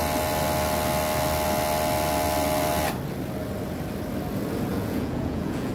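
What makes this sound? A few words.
sewing machine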